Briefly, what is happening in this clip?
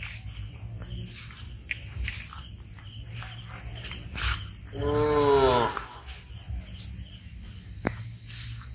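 Steady high-pitched drone of insects.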